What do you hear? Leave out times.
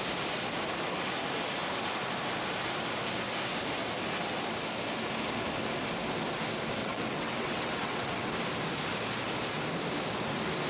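Boeing 747-400's four Rolls-Royce RB211 turbofan engines running at taxi thrust: a steady rush with a faint high whine.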